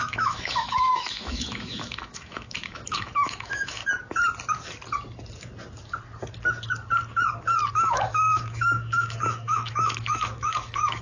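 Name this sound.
puppy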